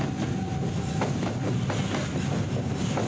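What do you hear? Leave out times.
Container freight train hauled by a diesel-electric locomotive approaching, its engine rumble growing louder over a steady high tone.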